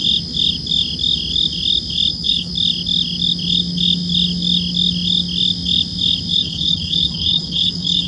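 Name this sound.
cricket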